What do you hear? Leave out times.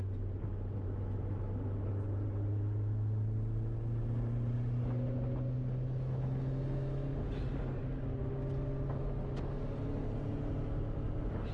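A car's engine and exhaust, heard from inside the cabin while lapping a road course. The engine note slowly rises and falls with the throttle.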